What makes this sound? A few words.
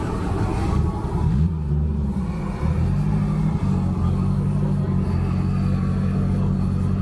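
car engine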